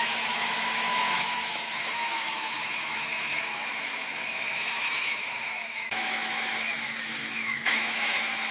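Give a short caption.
Handheld Makita circular saw ripping a long red hardwood plank lengthwise, the blade running steadily through the cut.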